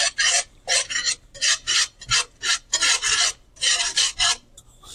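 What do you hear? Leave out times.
Wire whisk scraping around a stainless steel skillet in quick rhythmic strokes, working stock into a thick roux-based gravy.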